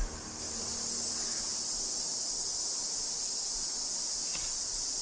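A chorus of cicadas buzzing in a steady, high, unbroken band, over a soft wash of river water.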